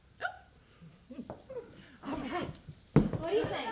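Short high yelping vocal sounds from a performer struggling into a robe, then audience laughter breaking out suddenly about three seconds in and growing louder.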